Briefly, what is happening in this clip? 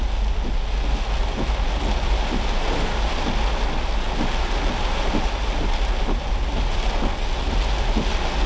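Heavy rain pelting a moving car, heard from inside the cabin as a dense steady patter over a constant deep rumble.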